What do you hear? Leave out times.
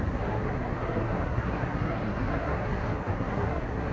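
Steady rush of airflow over the microphone of a camera riding on a Multiplex Easystar RC plane in flight.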